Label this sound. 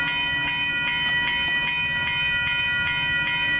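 crossing bell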